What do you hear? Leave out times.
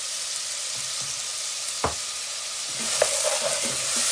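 Chopped onions sizzling in hot oil in an aluminium pot and being stirred with a wooden spoon.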